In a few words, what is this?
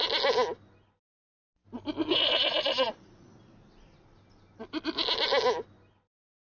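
animal calls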